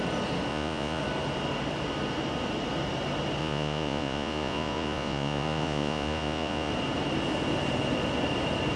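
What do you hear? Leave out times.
A diesel locomotive hauling coaches approaches, its engine running with a low pulsing hum and a steady high whistle over it, and the sound slowly gets louder.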